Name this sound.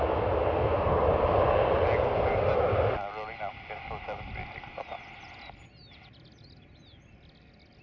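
jet airliner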